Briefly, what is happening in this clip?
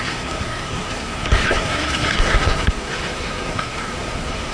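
Sea water lapping and splashing at the surface.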